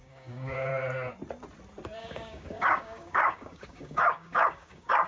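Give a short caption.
Sheep bleating.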